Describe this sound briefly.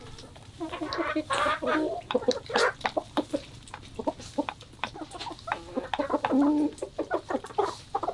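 A flock of chickens clucking repeatedly as they feed, with many quick sharp taps of beaks pecking grain off a concrete floor.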